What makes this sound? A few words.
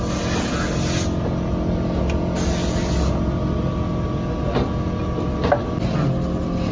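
bearing cap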